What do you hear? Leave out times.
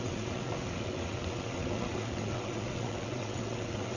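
Reef aquarium running: a steady hum of pump motors under the even hiss of moving water.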